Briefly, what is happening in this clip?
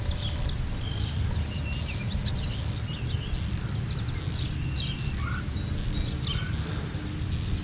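Outdoor ambience: a steady low rumble with many short, faint clicks and brief high chirps scattered throughout.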